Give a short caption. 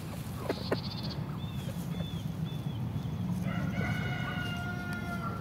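Free-range chickens foraging, with a few light ticks and small chirps.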